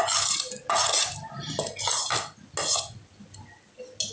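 Metal spoon scraping and clinking against a plate in several short strokes as ground spices are pushed off it into a bowl.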